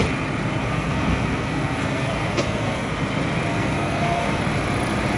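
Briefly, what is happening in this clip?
New Holland T3.75 tractor engine running steadily as the tractor drives down a steep, muddy track. A few sharp knocks cut in.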